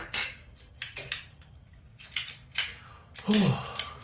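A small screw being turned by hand into a 3D-printed PLA part: a run of short scratchy creaks and clicks as the screw threads into the plastic. About three and a half seconds in comes a brief voiced sound, falling in pitch.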